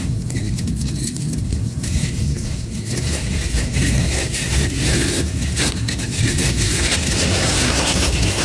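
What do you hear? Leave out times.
Plastic bag crinkling and rustling as it is handled, with a few short, sharp tearing sounds.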